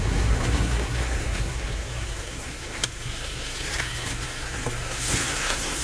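Low engine and tyre rumble of a car driving slowly, heard from inside the cabin, with a single click about three seconds in and a rush of hiss near the end.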